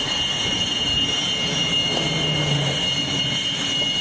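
Jet engine noise on an aircraft carrier flight deck: a steady high whine over a broad, even rush.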